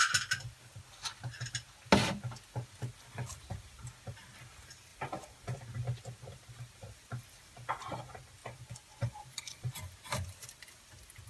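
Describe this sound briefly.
A tenrec eating worms from a bowl: a run of small, quick chewing and crunching clicks, irregular throughout.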